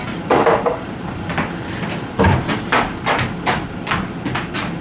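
A run of sharp knocks and thumps on a wooden stage set, with loud ones about half a second in and about two and a half seconds in, then lighter, evenly spaced knocks roughly three a second.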